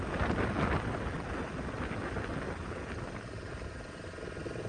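Motor of a wooden lake boat running steadily under way, a low, rapid pulsing rumble.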